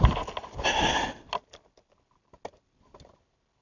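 Handling noise as a landed bass is gripped in the boat: a rustling scuffle for about a second and a half, then a few light clicks.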